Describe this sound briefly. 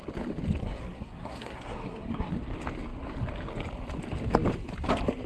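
Trek Remedy full-suspension mountain bike riding down a dirt trail.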